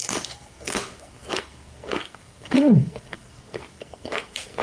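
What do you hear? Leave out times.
Thick potato chips (Rap Snacks Sour Cream with a Dab of Ranch) crunching as a person bites and chews them.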